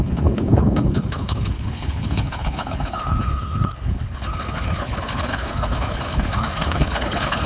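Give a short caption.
A bulldozer's diesel engine running with a heavy rumble and rattling clicks.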